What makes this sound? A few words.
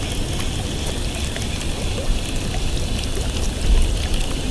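water splash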